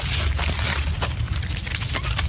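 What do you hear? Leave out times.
Dry leaf litter rustling and crackling in many small, irregular crunches as feet move through it.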